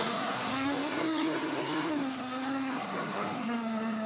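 John Deere tractor's diesel engine working under load as the tractor pulls through deep, loose dirt. The engine note climbs over the first second or so, holds, then sinks slowly toward the end.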